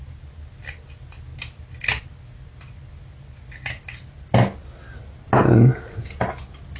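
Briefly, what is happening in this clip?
Small metal tools and a metal workpiece being handled and set down on a hard stone countertop: scattered light clicks and taps, with a few louder knocks.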